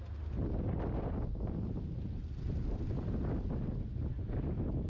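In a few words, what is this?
wind, boat engine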